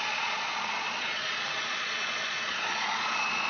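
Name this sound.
heat gun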